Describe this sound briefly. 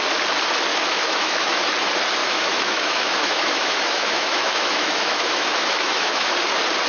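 Waterfall: steady rushing water, an even hiss with no breaks.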